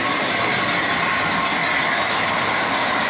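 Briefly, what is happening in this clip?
Model trains running on the layout: electric motors and wheels on the rails make a steady mechanical whirr and rattle.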